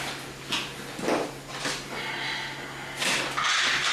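Plastic supplement pouches rustling and containers knocking as they are lifted out of a cardboard box: a few short rustles and knocks, the loudest near the end.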